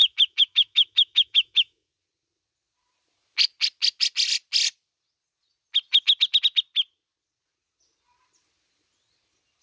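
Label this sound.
bulbul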